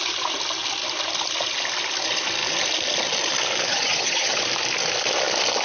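Steady gush of water from the outlet pipe of a homemade 775 DC-motor water pump, splashing onto the ground. It grows a little louder toward the end.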